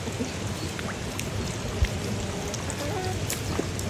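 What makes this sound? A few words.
ambience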